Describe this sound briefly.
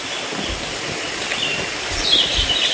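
Footsteps on a leaf-littered dirt trail, soft and irregular, over a steady forest hiss. Birds call.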